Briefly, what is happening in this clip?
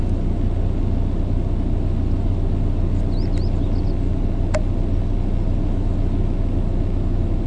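Steady low rumble of road traffic on the bridge overhead.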